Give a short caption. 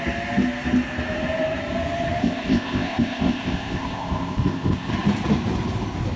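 NSW TrainLink H-set (Oscar) electric multiple unit pulling out and accelerating.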